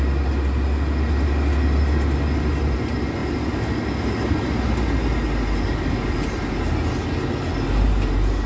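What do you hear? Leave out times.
Truck engine and road noise heard inside the cab while driving slowly through traffic: a low rumble that swells and eases in stretches as the engine is put under load and let off. A couple of brief sharp sounds cut through it.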